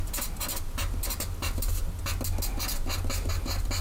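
Pen writing block capital letters on paper: a quick run of short scratching strokes.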